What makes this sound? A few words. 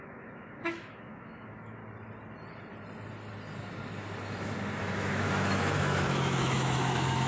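truck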